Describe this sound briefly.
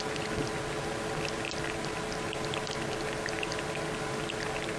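A cat lapping water from a bowl.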